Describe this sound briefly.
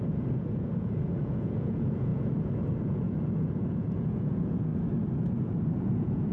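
Steady cabin noise of an Airbus A330-300 airliner in flight: the jet engines and rushing airflow heard from inside the cabin as an even, deep rush.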